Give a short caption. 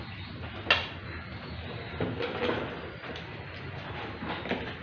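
Scattered clinks and knocks of plates, cups and utensils during a meal.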